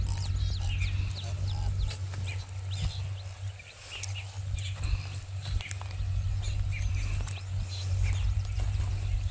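Birds chirping, many short high chirps, over a steady low rumble.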